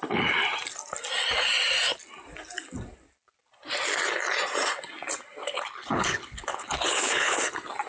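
A person eating rice by hand. Fingers mix and squish rice in a wooden bowl, then a mouthful is chewed noisily with wet smacking and clicking, with a short pause a little past the middle.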